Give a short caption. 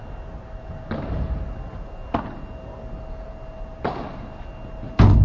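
Padel rally.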